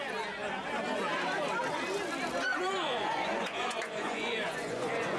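A crowd of spectators talking and calling out all at once, many voices overlapping with no single voice standing out.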